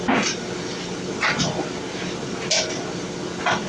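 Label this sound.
clothes dryer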